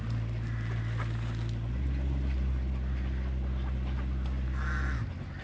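A few short bird calls over a loud, low, steady hum. The hum changes note about one and a half seconds in and stops suddenly about a second before the end.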